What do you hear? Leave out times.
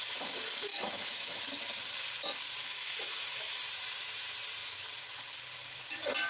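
Tomatoes just added to browned onions, sizzling in hot oil in a large metal pot, while a metal spatula stirs them, scraping and clinking against the pot.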